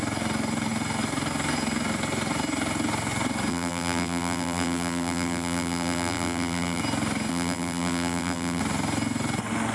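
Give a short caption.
Philippine Navy AW159 Wildcat helicopter running on its pad.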